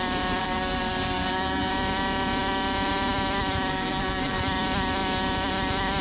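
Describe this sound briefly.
Small 125cc four-stroke dirt bike engine running at a fairly steady throttle, its pitch rising and dipping only slightly, over a rough low rumble.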